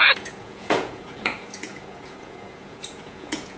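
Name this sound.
cutlery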